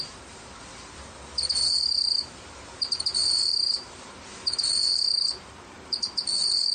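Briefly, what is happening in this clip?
A 먹귀뚜라미 field cricket singing at 23 °C.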